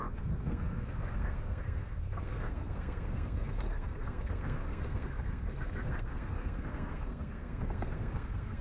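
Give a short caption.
Wind buffeting a helmet-mounted action-camera microphone as a Rocky Mountain full-suspension mountain bike rolls fast down a dry dirt singletrack, with steady tyre noise and chassis rattle over the rough ground.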